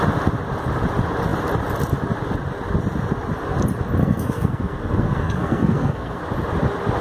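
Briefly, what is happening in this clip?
Hands rubbing and squeezing crumbly flour-and-curd dough in a stainless-steel bowl, faint scuffing sounds over a steady background whir.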